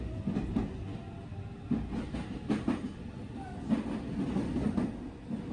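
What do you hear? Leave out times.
Electric local commuter train running, heard from inside the car: a steady low rumble, with about ten irregular sharp clacks of the wheels over the track joints as the train clears the station.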